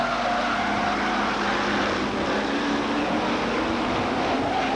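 Several Hotstox oval-racing cars running round the track together, their engines making a steady, continuous noise whose pitch rises and falls slightly as they lap.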